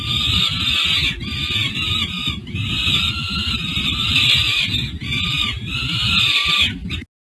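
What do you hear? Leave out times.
Peregrine falcon nestlings giving repeated harsh begging calls as the adult feeds them, over a steady low background rumble.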